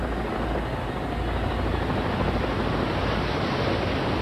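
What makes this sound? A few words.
siren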